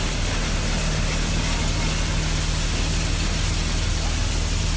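NVT basket-model threshing machine running steadily: a loud, even din with a low steady hum underneath.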